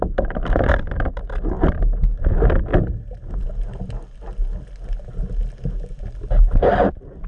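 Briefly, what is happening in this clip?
Muffled underwater noise heard through a GoPro's waterproof housing.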